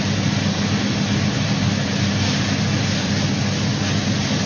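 Electric cooktop running under a frying pan with a steady hiss and a low electrical hum, with one short knock of the spatula against the pan near the end.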